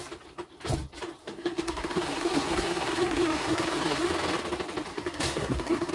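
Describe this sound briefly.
Portable CNY embroidery machine stitching a test design.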